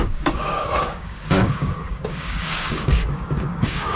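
A few light clicks and rubbing sounds as the switches on a motorhome's wall control panel are handled, with no motor running yet.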